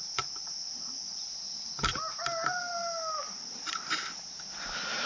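A rooster crows once, faint and distant, about one and a half seconds in: a single call a little over a second long that sags in pitch at the end. It comes just after a sharp click, which is the loudest sound, and a couple of lighter clicks follow.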